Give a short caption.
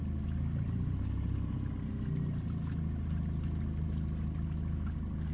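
A boat's outboard motor running steadily at slow harling speed.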